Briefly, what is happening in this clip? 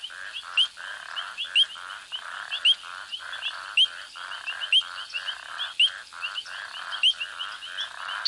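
A breeding chorus of several kinds of frogs calling together at a pond: dense rapid clicking under many quick rising chirps.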